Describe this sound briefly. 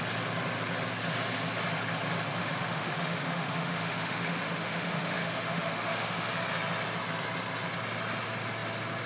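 Small engine of a 1.5-inch-scale rotary snow plow train running steadily while the rotary cuts through snow and throws it aside.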